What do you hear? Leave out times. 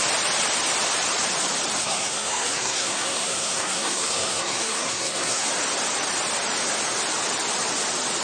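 Mountain stream rushing over boulders and small cascades into a pool, a steady even rush of water.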